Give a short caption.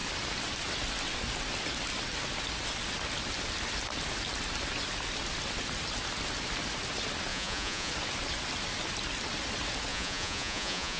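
Steady rain falling on leaves and a wet paved path, an even hiss with occasional single drips standing out.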